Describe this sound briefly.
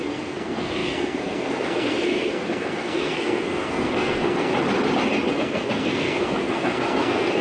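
Intermodal freight train passing close by, its trailer-on-flatcar and double-stack cars rolling with a steady rumble and rhythmic wheel clacking.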